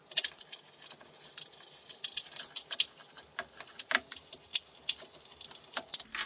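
Irregular light clicks and clinks of hand assembly: an aluminium extrusion being handled and adjusted against 3D-printed PLA mounting plates.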